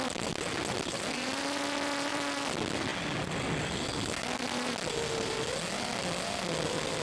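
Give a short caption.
5-inch FPV quadcopter's 2205 2300 kV brushless motors and props whining in flight, the pitch rising and falling constantly with the throttle.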